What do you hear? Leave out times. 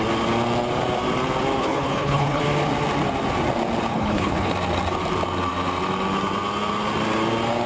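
Yamaha KT100J single-cylinder two-stroke kart engine at racing revs, heard from on board the kart.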